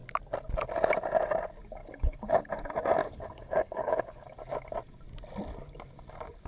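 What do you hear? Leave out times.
Muffled underwater sound of a swimming pool picked up by a submerged camera: water gurgling and bubbling in uneven bursts.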